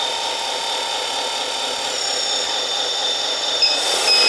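Hydraulic pump of a 1/14 scale metal RC wheel loader running steadily, a small electric pump's even whine and hiss as the loader arm and bucket are worked. A few brief high chirps near the end.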